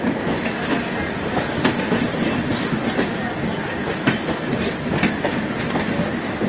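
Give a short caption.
Running noise of a train heard from its own coach, with steel wheels clicking irregularly over rail joints and points.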